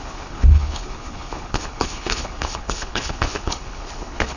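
A deck of cards being shuffled by hand: a dull low thump about half a second in, then a quick run of soft card clicks and slaps from about one and a half seconds in.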